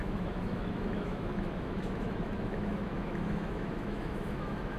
leipzig, main station, walk thru the station
at leipzig main station, footwalk thru the station, anouncements and luggage roller
soundmap d: social ambiences/ in & outdoor topographic field recordings
18 June, 11:17